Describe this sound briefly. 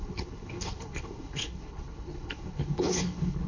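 Close-miked eating: noodles slurped from a spoon and fork in bursts, with chewing and small clicks of metal utensils against the bowl.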